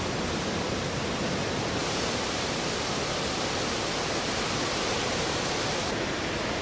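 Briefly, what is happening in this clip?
Waterfall and whitewater rushing, a steady dense hiss of falling and churning water. Its high end shifts brighter and duller a few times.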